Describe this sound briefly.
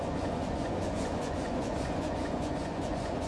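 Mechanical forging hammer pounding a red-hot knife blank on the anvil in a rapid, steady run of blows.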